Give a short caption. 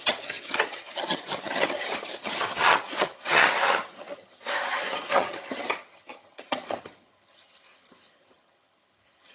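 Handling noise of a MAHLE panel air filter and its cardboard box.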